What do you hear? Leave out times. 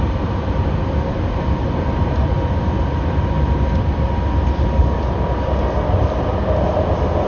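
A BART train heard from inside the passenger car while running at speed: a steady low rumble of wheels on rail.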